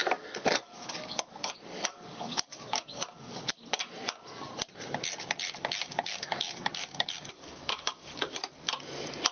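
Irregular metallic clicks, taps and rattles of hand tools and fittings as twin SU carburettors are bolted back onto a Rover V8's inlet manifold.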